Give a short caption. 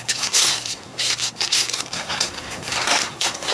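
Sheets of baking paper crinkling in bursts as they are folded, creased and cut with scissors, with short pauses between handlings.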